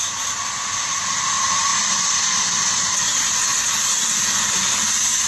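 Hiss of wind and road noise coming through an open car window as the car moves, growing gradually louder, with a few light clicks of the phone being handled.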